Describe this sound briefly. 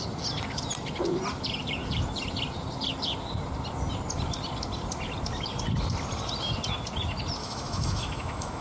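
Marsh warbler singing.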